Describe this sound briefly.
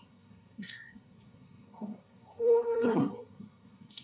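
Computer mouse clicking a few separate times, sharp and sparse.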